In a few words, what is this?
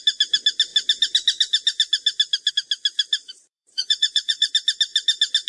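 falcon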